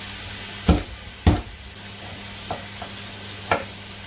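Chef's knife coming down on a wooden cutting board as garlic cloves are chopped: four sharp knocks at uneven intervals, the first two loudest. Under them runs the steady sizzle of chicken pieces frying in a pan.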